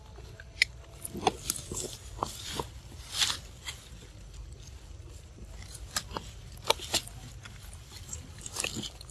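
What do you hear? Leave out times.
A macaque chewing and biting fresh leafy vine stems close by, with irregular crisp snaps and crunches as stems break, over a steady low rumble.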